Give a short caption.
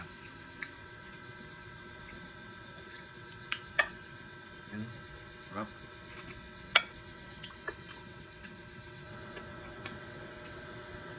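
Steady electrical hum made of several fixed tones, with scattered soft clicks of spoons and chopsticks on the bowl and plates during eating.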